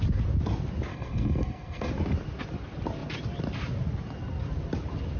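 Tennis rally on a clay court: sharp racket-on-ball hits and lighter ball bounces, the loudest hit about two seconds in, with players' footsteps on the clay between.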